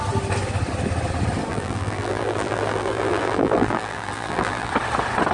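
Motorcycle riding along with its engine humming steadily. The low engine hum fades after a second or two, leaving road and wind rush with uneven swells through the second half.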